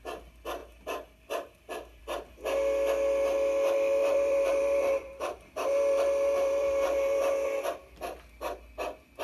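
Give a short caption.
Onboard sound system of a Bachmann large-scale Climax geared steam locomotive model.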